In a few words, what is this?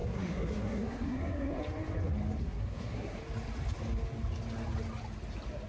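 motorboat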